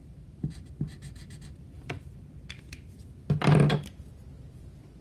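Highlighter markers handled on a paper worksheet: light clicks and short scratchy strokes of a felt tip on paper, with one louder knock about three and a half seconds in.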